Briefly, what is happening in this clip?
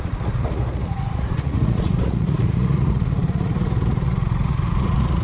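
Motorcycle engine running under way, heard from the rider's seat, with a heavy low rumble of wind and road noise over it.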